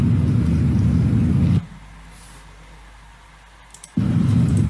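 Low, steady outdoor rumble on the soundtrack of an outdoor video of ants at bait granules; it cuts off sharply about two seconds in. The same rumble returns briefly near the end, and between the two there is only faint background noise.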